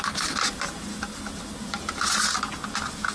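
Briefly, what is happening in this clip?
Fingernails and fingers clicking and tapping on a hard plastic candy-kit tray as it is handled.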